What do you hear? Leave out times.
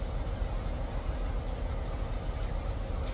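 Steady low diesel rumble and hum at a truck-stop fuel island while a semi's diesel tank is filled from the pump nozzle.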